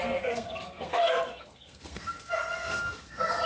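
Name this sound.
rooster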